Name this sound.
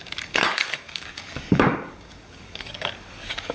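plastic bag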